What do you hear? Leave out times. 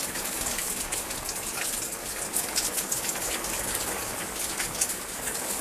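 Steady heavy rain falling, a dense hiss of drops with fine patter.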